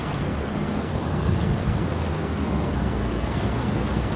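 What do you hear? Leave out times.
Rain falling on wet paving, a steady hiss with a low traffic hum under it.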